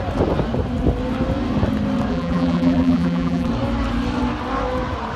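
Rallycross race car engines running on the circuit at a distance: an engine drone that holds and shifts in pitch as the cars lap.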